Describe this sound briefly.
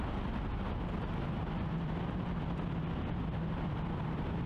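Steady low rumble of wind on the microphone over open sea.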